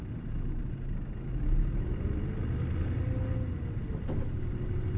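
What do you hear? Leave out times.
2010 Hino Blue Ribbon City Hybrid (BJG-HU8JMFP) city bus heard from inside.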